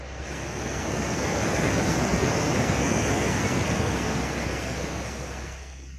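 Ocean surf: a wave breaking and washing up the beach, a rushing hiss that swells to its loudest in the middle and fades away near the end.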